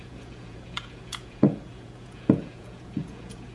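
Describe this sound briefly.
Hand hex screwdriver tightening the small M3 screws of a Bitspower D5 pump housing.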